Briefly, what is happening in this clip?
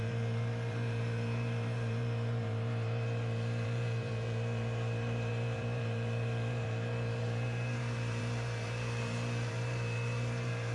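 Honda GX50 four-stroke outboard on a kayak running steadily under way: a constant, even engine drone that holds one pitch throughout.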